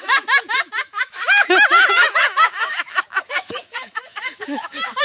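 Hearty laughter: a long run of high-pitched "ha-ha" pulses, about six a second, loudest about two seconds in.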